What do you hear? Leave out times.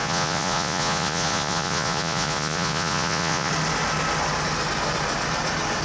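Noorduyn Norseman's single radial engine running steadily, heard from on board the aircraft.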